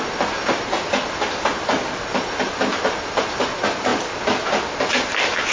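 A paintbrush dabbing paint onto a stretched canvas, a train of small soft taps about four a second, with a few louder scratchy brush strokes near the end.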